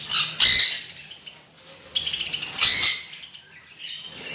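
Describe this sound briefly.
Budgerigars chattering and chirping.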